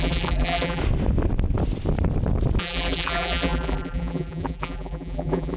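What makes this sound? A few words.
rifle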